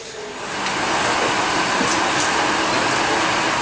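Steady rushing noise of an airliner cabin's air conditioning, starting about a second in.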